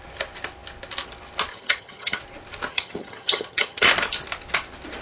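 Packaging being handled and unwrapped: an irregular run of crinkling and small sharp clicks, with the loudest crackle about three and a half seconds in.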